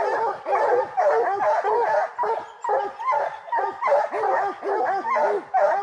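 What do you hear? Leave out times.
Pack of English bear hounds baying at a tree, the tree bark of dogs holding a treed bear.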